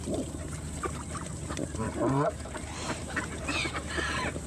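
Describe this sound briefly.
Canada geese honking in short calls.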